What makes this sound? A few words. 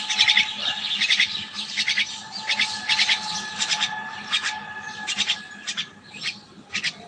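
myna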